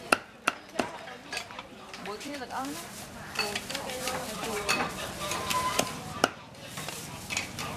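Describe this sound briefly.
Busy food-stall clatter: metal utensils and dishes knocking and clinking in many sharp, irregular clicks as grilled meat is handled and packed.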